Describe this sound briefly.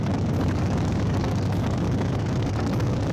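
Motorcycle engine running steadily under way, with wind noise on the microphone.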